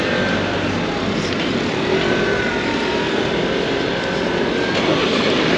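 Steady city street noise of passing motor traffic, with a few faint tones drifting over it.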